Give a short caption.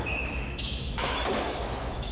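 Squash ball hit by racquets and smacking off the court walls during a doubles rally.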